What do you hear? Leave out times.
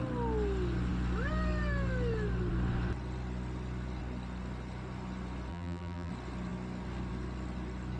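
A boat's motor running with a steady low hum while under way.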